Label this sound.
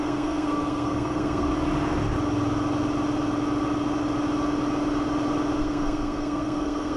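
machine drone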